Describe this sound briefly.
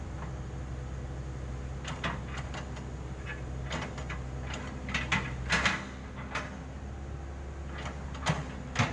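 Backhoe loader's diesel engine running steadily, its pitch shifting slightly with the hydraulic load as the backhoe digs and dumps soil. Several sharp knocks and clatters of the bucket and falling earth and stones.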